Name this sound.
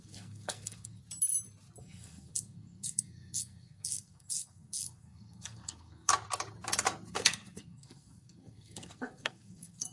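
cordless drill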